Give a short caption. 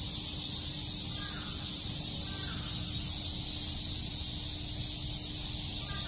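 A dense chorus of cicadas calling steadily: a loud, high, unbroken hiss with no let-up. A few faint short calls come through in pairs now and then.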